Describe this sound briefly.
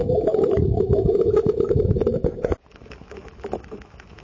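Water sloshing and gurgling, loud and crackly.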